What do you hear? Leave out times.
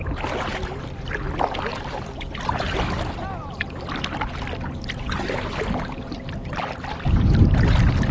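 Double-bladed kayak paddle strokes: blades dipping and pulling through lake water with splashes and drips, and water washing along the hull.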